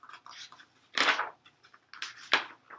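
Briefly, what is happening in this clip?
Pages of a hardcover picture book being opened and turned: paper rustling and crackling.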